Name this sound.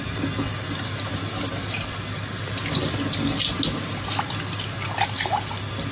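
running water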